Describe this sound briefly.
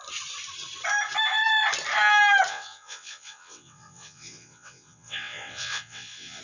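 A rooster crowing.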